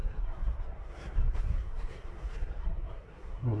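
Outdoor ambience with a steady low rumble on the microphone and a few faint taps; a man starts speaking near the end.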